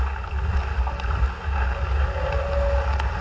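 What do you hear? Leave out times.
Heavy, steady wind noise on the microphone over the rush of water and spray along an RS400 sailing dinghy's hull as it sails fast through choppy water.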